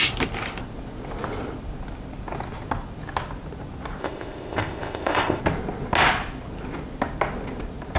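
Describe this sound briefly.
Plastic clips of an Asus ROG Strix SCAR II laptop's bottom panel snapping loose as a thin pry tool is worked around the seam.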